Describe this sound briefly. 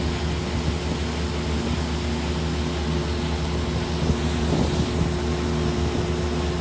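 Steady motor-vehicle engine hum with a few fixed tones.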